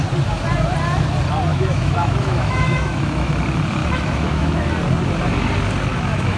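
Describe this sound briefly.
Outdoor street ambience: a steady low rumble of traffic with distant, indistinct voices.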